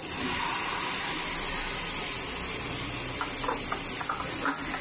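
A yogurt-marinated katla fish piece laid into hot oil in a frying pan, setting off a sudden loud sizzle that holds steady. Scattered spits and crackles join in over the second half.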